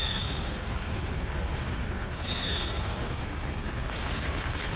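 A steady, high-pitched insect drone, with a bird giving a short falling chirp twice. Near the end come a few sharp light clicks from the wooden toggle and fork-stick trigger being handled.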